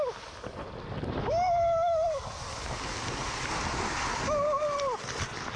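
Water rushing and spraying against the camera, with wind noise, as a rider slides down a water slide. A man's voice gives three long held yells, each bending down in pitch as it ends, and he splashes down near the end.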